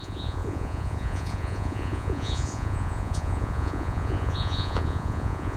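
Birds chirping briefly a few times over a low steady rumble, fading in over the first second.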